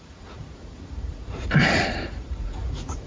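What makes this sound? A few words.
breathing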